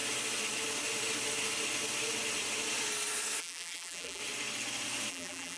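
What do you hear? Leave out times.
Bandsaw running steadily with a low hum while its blade slices thin pieces off small pine drawer blanks.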